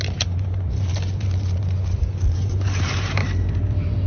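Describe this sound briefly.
Pechay (bok choy) being picked by hand.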